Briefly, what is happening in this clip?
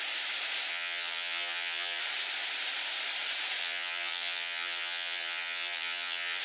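Steady, loud rush of a waterfall pouring down into a ravine, unchanging throughout.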